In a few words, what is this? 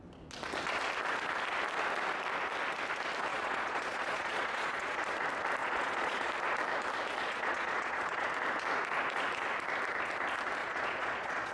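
applause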